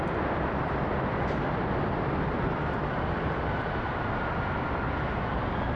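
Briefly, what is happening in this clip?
Jet airliner engines running at an airport.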